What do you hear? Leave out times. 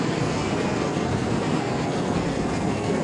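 Floodwater rushing and churning through a flooded building, a loud steady rush of noise without a break.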